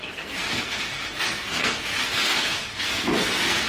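Thin plastic shopping bags rustling and crinkling as hands rummage through them, in irregular bursts, with a soft dull bump near the end.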